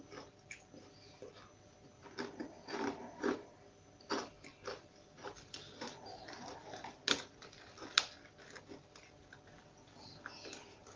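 Someone biting and chewing thick, very crunchy spiced pitta chips: an irregular run of crisp crunches, with two sharper cracks close together about seven and a half seconds in.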